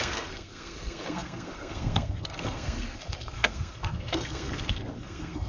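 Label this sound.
shark splash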